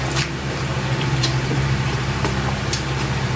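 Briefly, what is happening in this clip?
Wet chewing and lip-smacking of people eating saucy adobong octopus with their hands, heard as many short irregular clicks, over a steady low hum.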